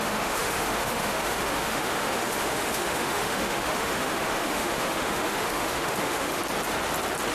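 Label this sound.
nature sounds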